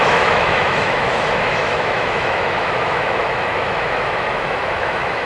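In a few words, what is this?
freight train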